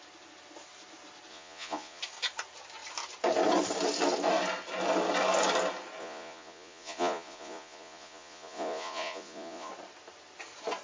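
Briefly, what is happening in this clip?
Acid sloshing inside a plastic-wrapped motorcycle fuel tank as it is gently tilted and turned to reach every corner, with the crinkle of the plastic wrap and irregular light knocks.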